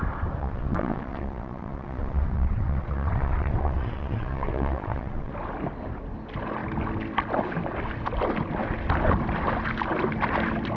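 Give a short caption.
River water sloshing and splashing around a tube and the camera, with wind rumbling on the microphone.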